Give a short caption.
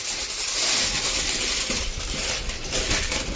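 Aluminium foil crinkling and crackling as it is peeled back off a covered dish.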